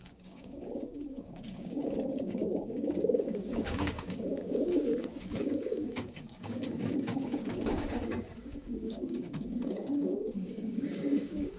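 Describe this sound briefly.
A loft full of racing pigeons cooing together, a continuous overlapping murmur of many birds, with the odd short clatter of wings as a bird flies up onto the perches.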